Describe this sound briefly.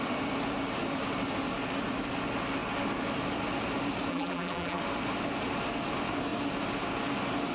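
Bus engine running steadily while driving, heard from inside the driver's cab as a constant low drone over road and rattle noise.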